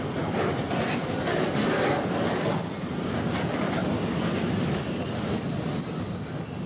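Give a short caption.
Container wagons of an intermodal freight train rolling past close by: a steady rumble and rattle of wheels on rail with occasional sharp knocks.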